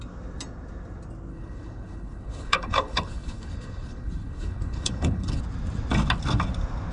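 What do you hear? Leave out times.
Metal clinks and clanks from a steel bolt and hand tools being worked at a pickup's rear shock absorber mount while the new shock is fitted. A few sharp clinks ring briefly.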